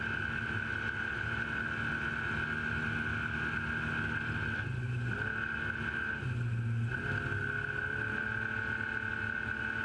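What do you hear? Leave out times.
Trophylite desert race truck driving flat out, its engine running hard.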